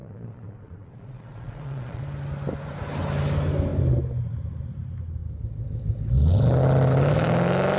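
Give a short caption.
2012 Ford Mustang GT's 5.0 V8 through an H-pipe and Borla Touring axle-back mufflers, accelerating hard.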